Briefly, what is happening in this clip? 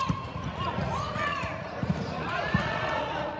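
Indoor volleyball game in a large echoing hall: players shouting and calling to each other, the volleyball being hit and bouncing on the court with sharp knocks, and brief high squeaks of shoes on the court floor.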